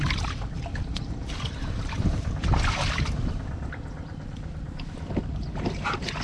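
Splashing and sloshing in shallow muddy paddy water as a large fish is grabbed and handled by hand, with short wet slaps scattered through. A steady low wind rumble on the microphone lies under it.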